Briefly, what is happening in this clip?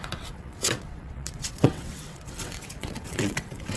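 Pens, markers and small items being handled and dropped into a fabric pencil pouch on a desk: a run of small clicks, taps and knocks.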